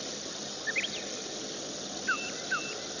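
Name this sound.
machine hum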